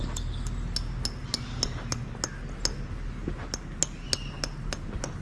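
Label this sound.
knocking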